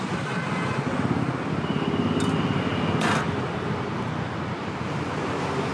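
Steady road traffic noise, with a faint horn-like tone about two and a half seconds in and a brief sharp noise just after three seconds.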